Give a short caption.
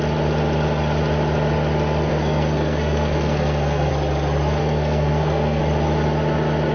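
Ditch Witch SK752 mini skid steer's diesel engine running steadily under load, driving an Erskine hydraulic stump grinder whose cutter wheel chews into a live oak stump and throws out wood chips.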